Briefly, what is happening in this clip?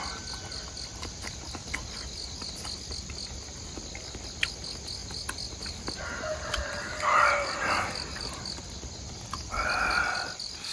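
Insects chirping steadily in a fast, even pulse, with a few short, louder noises now and then.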